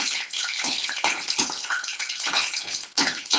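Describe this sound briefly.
Whole spices (bay leaves, cloves and cardamom) sizzling and crackling as they fry in hot oil in a kadai. A steel slotted spatula scrapes and taps against the pan as they are stirred.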